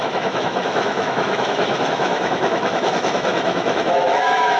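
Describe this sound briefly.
Double-headed NSW steam locomotives 3526 and 3642, 4-6-0 passenger engines, approaching under steam, their exhaust and running noise growing steadily louder. A several-note steam whistle sounds three short blasts.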